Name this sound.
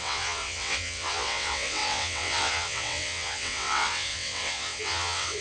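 stirring liquid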